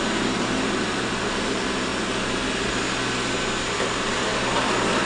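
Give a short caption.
Xiaomi Mijia robot vacuum cleaners running on a rug: a steady whir of the suction fan and brushes.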